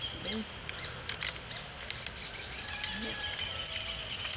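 Steady high-pitched insect drone, with a few faint sharp clicks from a machete blade cutting and peeling a caraguatá stalk.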